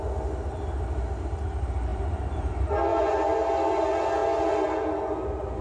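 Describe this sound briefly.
Diesel locomotive air horn on a Norfolk Southern freight train, a chord of several tones, sounding the grade-crossing signal as it approaches: two long blasts, a short one and a long one, the last the loudest as the locomotive reaches the crossing.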